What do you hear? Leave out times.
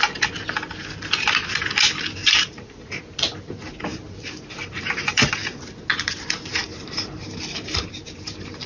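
Plastic shell parts of a disassembled SteelSeries Sensei 310 gaming mouse being handled and separated by gloved hands: irregular light plastic clicks and rustling.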